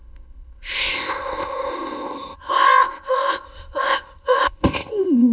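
Voiced flamethrower effect: a hiss lasting about two seconds, then five short pitched cries and a long scream falling in pitch near the end, with a sharp click just before it.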